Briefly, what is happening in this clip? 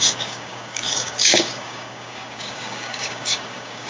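Nike Diamond Elite Pro batting gloves being pulled on and handled: a series of short rustles and scrapes of the glove material.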